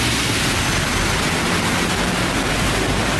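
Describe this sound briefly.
Steady rain hiss.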